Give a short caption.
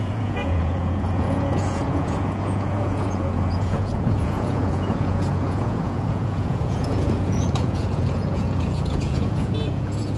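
Komatsu PC210 crawler excavator's six-cylinder diesel engine running steadily as the machine travels off along the asphalt road on its steel tracks.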